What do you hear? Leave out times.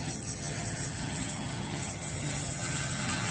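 Freight cars rolling past at trackside: a steady rumble of steel wheels on rail, with clickety-clack over the rail joints and a thin, high-pitched wheel squeal running through it.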